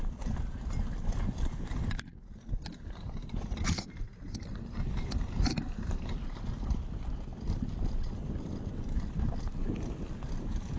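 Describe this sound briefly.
Wind rushing over the microphone while a bicycle clatters over a rough gravel track at speed, with many sharp knocks and rattles from the bumps.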